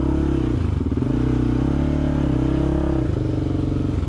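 Enduro dirt bike engine revving up and down while riding over rocky ground, then dropping to low, chugging revs about three seconds in.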